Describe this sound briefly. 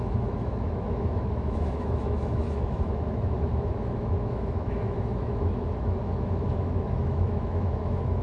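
Steady low rumble with a constant hum, unchanging throughout.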